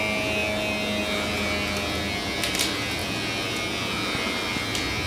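Wrist blood pressure monitor's small electric pump buzzing steadily as it inflates the cuff, its pitch sinking slightly as the cuff fills.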